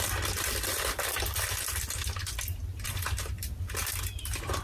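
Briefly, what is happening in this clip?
Crinkly plastic snack pouch rustling and tearing as it is handled and opened by hand, in uneven bursts with brief pauses.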